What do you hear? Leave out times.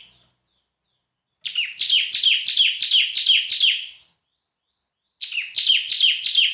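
Caged bar-winged prinia (ciblek) singing loudly.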